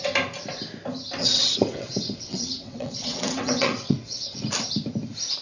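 Scattered knocks, clunks and light clatter of parts and tools being handled, with a few sharper knocks about one and a half and three and a half seconds in.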